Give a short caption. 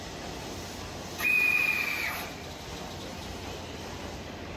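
JR E257 series 2500 electric multiple unit sounding its horn.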